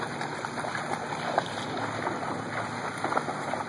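A person and a Labrador retriever wading through shallow flood water, their legs and feet splashing over and over in a steady run of small splashes.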